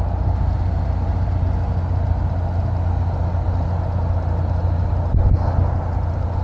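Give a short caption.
Corvair 3.0 air-cooled flat-six engine and propeller of a Sonex Waiex, a steady low drone heard from inside the cockpit, easing down a little in pitch and level as the aircraft flies the landing pattern.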